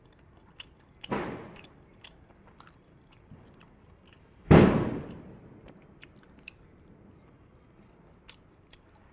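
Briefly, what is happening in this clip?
Close-up eating sounds of a man biting and chewing roasted chicken leg pieces.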